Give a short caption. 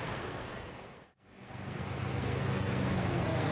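Surf washing on a beach, fading out. After a moment's silence comes sea ambience of wind and water, with a low steady motor hum.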